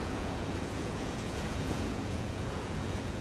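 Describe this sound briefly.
Double-stack intermodal freight train rolling past at close range: a steady rumble and rattle of steel wheels and well cars on the rails. A few brief high-pitched sounds come now and then.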